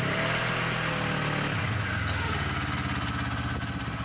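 Yamaha snowmobile engine running at low speed on the trail; its note drops about one and a half seconds in and then holds steady.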